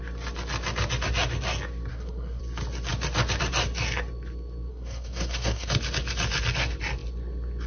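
Knife chopping an onion finely on a cutting board: runs of rapid, even strokes with short pauses between them.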